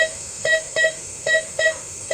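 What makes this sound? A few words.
metal detector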